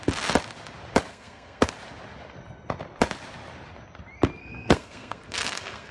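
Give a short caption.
Aerial fireworks going off: about a dozen sharp bangs at irregular intervals.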